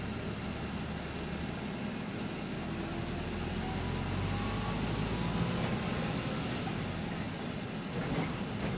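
Cabin noise of a Volvo B5LH hybrid double-decker bus on the move, heard from the upper deck: a steady low drone of drivetrain and road noise that swells around the middle, with a faint rising whine as it picks up speed and a few rattles near the end.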